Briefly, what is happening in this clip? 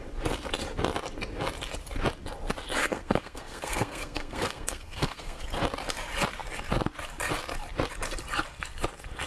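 Close-miked crunching of shaved ice being bitten and chewed, a dense run of crisp crackles and crunches, with a metal spoon scraping through the ice in a steel bowl.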